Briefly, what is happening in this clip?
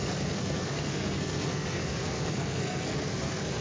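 Boeing B-17G Flying Fortress's four Wright Cyclone nine-cylinder radial engines running steadily at low, taxiing power, a deep, even propeller drone.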